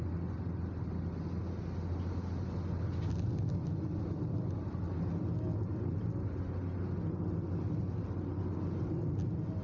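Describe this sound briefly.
Steady low road and engine rumble inside the cabin of a 2013 Ford Fiesta cruising at highway speed.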